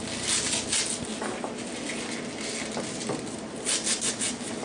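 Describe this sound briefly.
Serrated kitchen knife slicing salad greens held in the hand over a plastic bowl: irregular small cutting snips and clicks with leaf rustle, over a steady low hum.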